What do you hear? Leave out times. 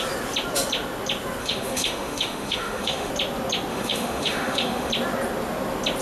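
Common tailorbird singing.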